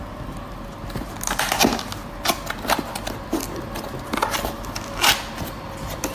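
Cardboard box lid being lifted off by hand: scattered light taps, scrapes and rustles of cardboard, with a few sharper clicks about one and a half seconds in and again near the end.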